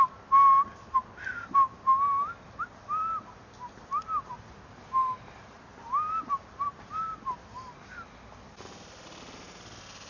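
A person whistling a loose tune of short notes, many sliding up or down in pitch. It stops about eight seconds in, and a soft steady hiss follows.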